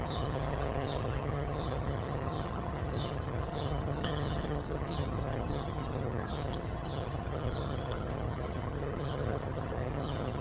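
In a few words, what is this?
bird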